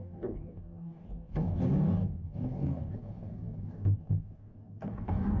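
Fuel-injected 6-litre race-boat engine running hard, heard from the cockpit, with a loud rush of water and spray over the hull about one and a half seconds in and a couple of thumps around four seconds. The engine note falls away briefly just before five seconds, then comes back loud and rises in pitch.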